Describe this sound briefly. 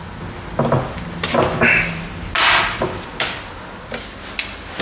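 Pliers and small metal cable terminals handled on a wooden workbench: a string of sharp clicks and knocks, about ten in all.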